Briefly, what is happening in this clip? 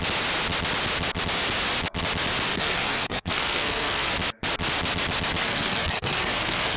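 Loud, steady hiss of static from a faulty, overloaded recording.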